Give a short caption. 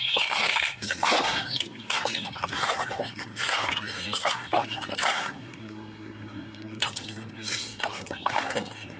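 Hands splashing and squelching through shallow muddy water.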